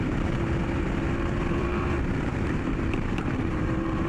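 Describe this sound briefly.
Yamaha R1M's crossplane inline-four with an SC Project exhaust running at highway speed, its pitch drifting slightly up and down, under a heavy rush of wind.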